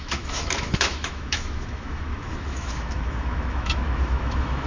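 A few light clicks and taps of an air-conditioning thermistor being handled and fitted into place, mostly in the first second and a half and once more near the end, over a steady low hum.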